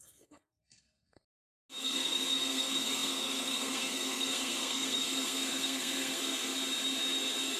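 Electric stand mixer's motor switched on about a second in, running steadily with a constant whine and hum while beating cake batter, then switched off near the end, its pitch falling as it winds down.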